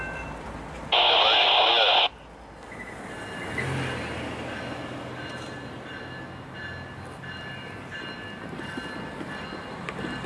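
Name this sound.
crossing bell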